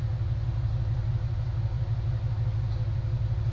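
A steady, unchanging low hum, with a few faint higher tones over it.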